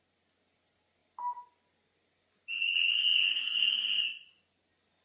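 African grey parrot calling: a short note about a second in, then one loud, high-pitched whistling call lasting nearly two seconds.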